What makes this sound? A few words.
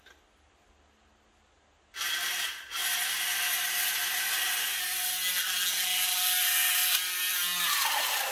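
electric motor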